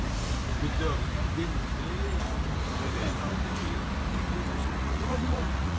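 Steady low rumble of road traffic, with faint, indistinct voices of people talking in the background.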